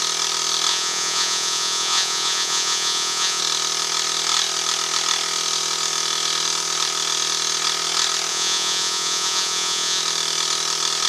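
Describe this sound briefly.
Benchtop milling machine running steadily, its dovetail cutter taking a slow feed along a cast iron cross slide; an even motor and spindle hum with a high hiss over it.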